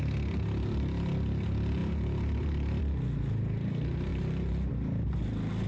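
Small boat engine running loudly and steadily, its low note easing slightly near the end.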